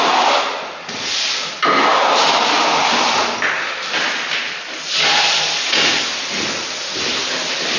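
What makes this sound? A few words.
plastering trowel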